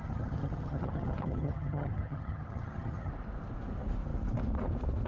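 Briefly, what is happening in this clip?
Wind buffeting the phone's microphone: a loud, uneven low rush of noise.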